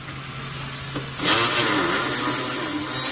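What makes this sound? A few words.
power tool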